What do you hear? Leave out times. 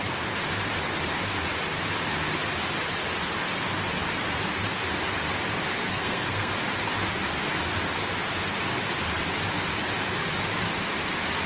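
Shallow stream water spilling over a low rock ledge and rippling through a rocky channel: a steady, unbroken rush of splashing water.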